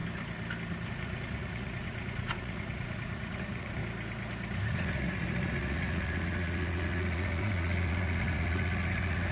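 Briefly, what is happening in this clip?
Club Car Carry-All 295's diesel engine idling steadily.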